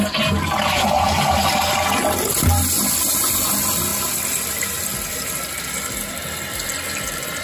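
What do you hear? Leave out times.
Toilet flushing through a new Fluidmaster adjustable flapper.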